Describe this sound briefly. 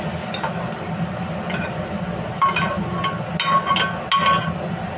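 Metal ladle scraping and knocking boiled kidney beans out of a pressure cooker into a pan of masala gravy: scattered light clinks.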